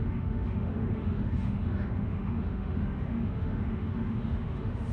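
Steady low drone of road and engine noise inside a moving car's cabin at highway speed.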